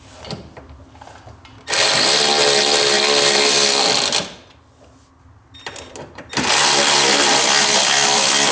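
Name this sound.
power ratchet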